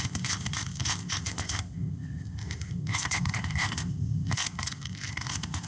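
Hard plastic parts handled by hand: quick runs of clicks and scrapes in three bunches, over a steady low background rumble.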